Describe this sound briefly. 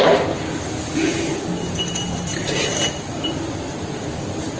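A few scattered clinks of a metal spatula against a frying pan.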